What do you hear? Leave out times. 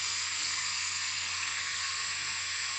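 Belt sander running with an axe's edge held against the abrasive belt: a steady grinding hiss of steel on the belt over the motor's low hum, sharpening the axe without risk of overheating.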